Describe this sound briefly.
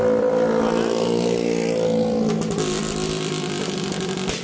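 Motorcycle engine passing close by.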